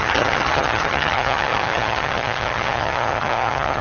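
Spectators applauding: a steady, even patter of clapping.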